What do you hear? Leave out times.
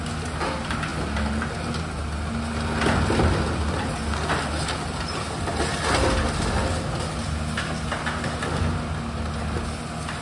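Long-reach demolition excavator's diesel engine running steadily while the machine breaks up the concrete structure.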